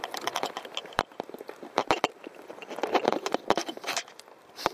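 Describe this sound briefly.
Handling noise from a hand-held camera as it is moved against a mossy concrete wall beside a canoe.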